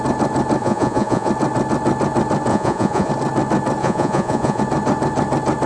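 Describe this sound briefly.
Brother M280D embroidery machine stitching out a design, running at a steady fast rate: a rapid, even rhythm of needle strokes over a motor hum.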